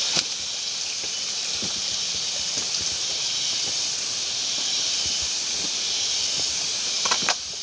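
Steady high hiss of rainforest surroundings, with footsteps on the leaf-litter trail. A sharp crack comes about half a second in and a quick cluster of snaps comes near the end.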